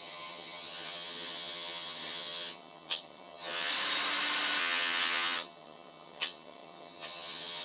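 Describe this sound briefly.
Cordless drill motor running while it winds a lathe slide's feed screw, in three spells.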